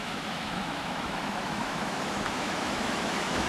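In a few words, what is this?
waterfall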